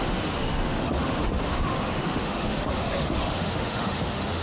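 A 750 mm narrow-gauge train rolling along the track, its wheels clicking over the rail joints in pairs under a steady rumble.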